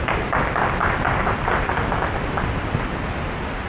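Scattered clapping from a small audience: a dozen or so irregular claps over about two seconds that thin out and stop, over a steady hiss.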